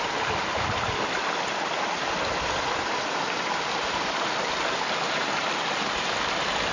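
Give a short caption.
Water of Sycamore Canyon Falls cascading over rock: a steady, even rush of falling and splashing water.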